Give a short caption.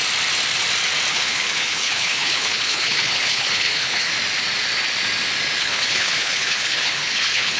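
Motorized toy trains running on plastic track: a steady, high whirring of small motors and wheels.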